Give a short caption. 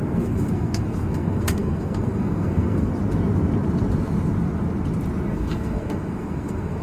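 Cabin noise of a Boeing 737 taxiing, heard from inside.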